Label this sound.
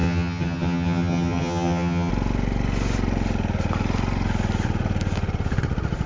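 motorcycle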